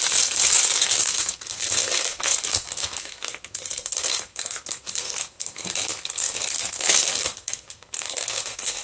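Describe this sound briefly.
Packaging of a Re-Ment miniature set crinkling and rustling as it is handled and unwrapped.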